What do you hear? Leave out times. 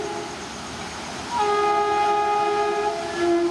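Indian Railways express locomotive air horn sounding long chord blasts as the train approaches.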